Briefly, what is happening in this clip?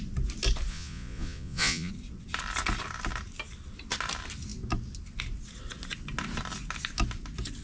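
Workshop handling noise around a bare engine block and crankshaft.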